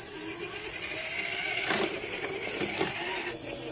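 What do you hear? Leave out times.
Traxxas TRX-4 scale RC crawler's electric motor and gears whining, the pitch rising and falling with the throttle as it crawls over rock.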